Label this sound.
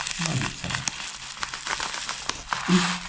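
packaging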